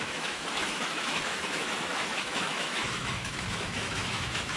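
Steady rain falling, an even hiss, with a low rumble joining about three seconds in.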